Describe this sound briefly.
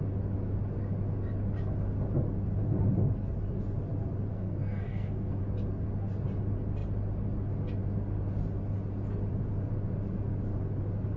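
Steady low hum inside the passenger cabin of an E3-series Shinkansen train.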